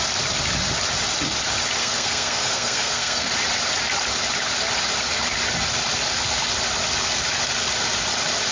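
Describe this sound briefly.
A motor running steadily together with rushing, splashing water, an even noise with no breaks or changes.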